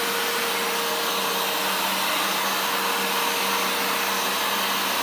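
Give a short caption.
Hoover Dual Power Max carpet washer running steadily as it is pushed over a rug, washing it: a constant motor hum with a steady tone.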